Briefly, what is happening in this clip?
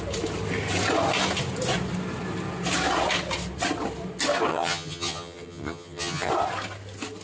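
A metal spoon stirring wet rice and masala in a large aluminium pot, scraping and clacking irregularly against the pot's side.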